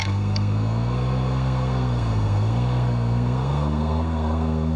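Polaris Sportsman 700 ATV engine running under throttle, its pitch rising, dipping about halfway through and climbing again as the rider eases off and opens it up on a muddy, water-filled trail. A brief high hiss comes just after the start.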